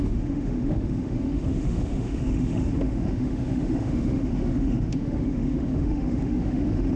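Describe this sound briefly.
Steady wind buffeting on the microphone of a handlebar-mounted GoPro Hero Session, with the rumble of a road bike's tyres rolling on asphalt.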